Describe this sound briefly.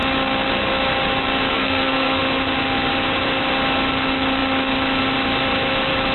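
Steady electrical hiss with a constant hum and a few fixed tones that never change pitch, and no motor sound: the empty audio channel of an analog FPV video link.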